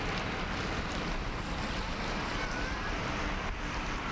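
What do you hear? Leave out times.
Steady jet engine noise from airliners on the runway: a Boeing 777-300 rolling out after landing and a Boeing 737 taxiing past. Wind buffets the microphone throughout.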